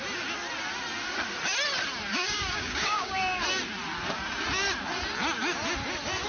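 Remote-control off-road racing buggies running on a dirt track, their high-pitched whine repeatedly rising and falling as they rev through the corners and jumps.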